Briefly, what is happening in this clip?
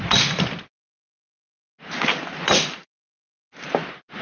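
Dry deadfall branches being broken up for firewood: about a dozen sharp woody cracks and knocks, coming in irregular groups.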